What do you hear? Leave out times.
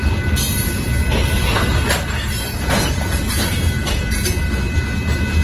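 Freight cars of a Union Pacific gravel train rolling steadily past over a grade crossing: a continuous low rumble of wheels on rail, with brief high-pitched wheel squeals now and then.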